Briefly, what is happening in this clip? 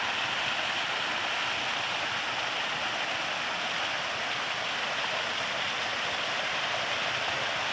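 Small waterfall pouring and splashing down a steep rock face: a steady rush of water.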